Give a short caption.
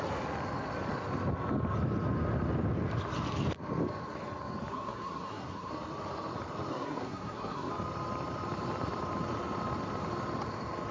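Sur-Ron X electric dirt bike under way: a steady motor and drivetrain whine that drifts slowly up and down with speed, over wind and tyre noise.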